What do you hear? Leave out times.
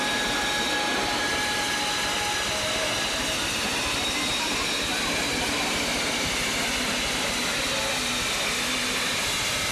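Amusement-park train pulling into a station.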